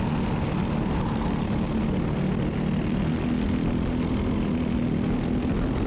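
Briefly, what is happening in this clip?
Briggs & Stratton LO206 four-stroke single-cylinder kart engine running hard at racing speed, its pitch dropping and climbing back a couple of times as the kart slows for corners and accelerates out of them.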